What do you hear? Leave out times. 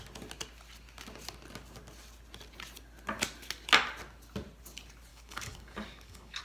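Tarot cards being gathered up off a wooden table.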